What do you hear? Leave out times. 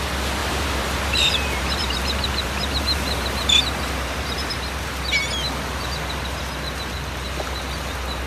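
Small waves of the Gulf surf washing onto the beach.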